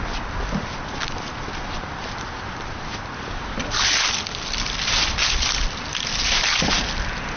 The Glebe, Ottawa, ON, Canada - Walking With Sounds of a Ladder
Recorded with an H5 portable microphone on a pedestrian pathway close to a busy roadway. The metal tapping at the beginning was a painter on a ladder, which was later followed by regular car and walking sounds. It was an extremely windy day, so it wasn't optimal conditions for recording.
24 October 2016, 16:10